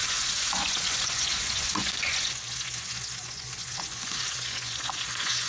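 Mackerel shallow-frying in hot oil in a pan, sizzling steadily. A metal spoon knocks against the pan as the fish are turned, sharply once about one and a half seconds in. The sizzle drops quieter about two seconds in.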